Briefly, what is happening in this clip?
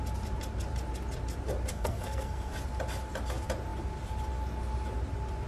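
Light scattered clicks and ticks of a gas grill's push-button igniter retaining nut being threaded on by hand against the control panel, over a faint steady thin tone and low background rumble.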